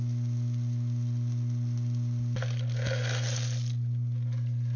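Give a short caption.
A loud, steady low hum runs without a break.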